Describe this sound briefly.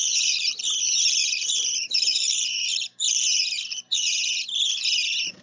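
Budgerigar chicks begging to be fed: a dense, continuous chorus of rapid high-pitched chirps from several chicks at once, broken by a few brief pauses.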